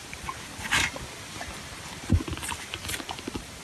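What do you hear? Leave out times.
Young Hamiltonstövare hound biting at a half-eaten apple.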